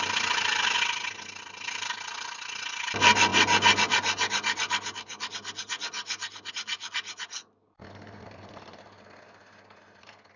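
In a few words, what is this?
file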